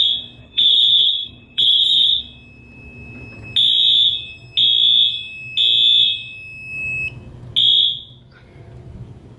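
Fire alarm horns sounding the temporal-3 evacuation pattern after a pull station is pulled: three short high blasts, a pause, three more, then a single blast before they stop. Under them a steady high beep from the control panel's buzzer runs until about seven seconds in, when it cuts off.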